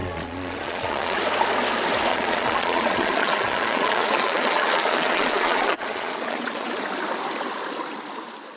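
Molweni River's shallow stream rushing and splashing over rock shelves and small cascades, a steady rush of water. It breaks off for an instant about six seconds in, then fades out near the end.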